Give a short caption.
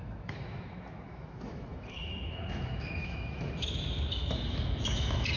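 A handball bouncing on the hard court floor and smacking into players' hands as it is passed and caught, about eight separate sharp thuds.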